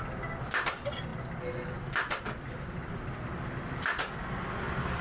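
Pneumatic staple gun firing three times, roughly every one and a half to two seconds, each shot a sharp double snap as it drives staples through a motorcycle seat cover. A steady low hum runs underneath.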